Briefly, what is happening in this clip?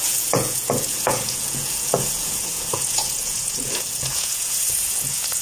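Onions, garlic and chilli flakes sizzling as they fry on a hot pan, with a spatula scraping and knocking against the pan as they are stirred.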